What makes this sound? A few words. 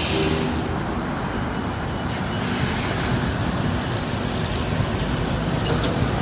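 bus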